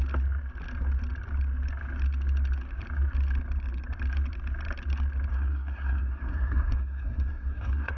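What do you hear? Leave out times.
Mountain bike rolling fast down a dirt forest singletrack, heard from a handlebar-mounted camera: heavy wind and trail rumble with scattered knocks and rattles as the bike rides over bumps.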